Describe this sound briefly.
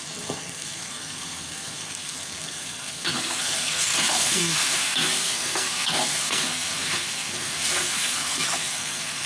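Stir-fry of vegetables and chili sauce sizzling in a wok while a metal spatula stirs it, scraping and knocking against the pan.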